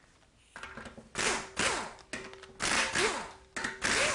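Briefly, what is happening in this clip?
Socket wrench turning out the 7/16-inch bolts that hold the low-reverse race in a Ford 4R100 automatic transmission case.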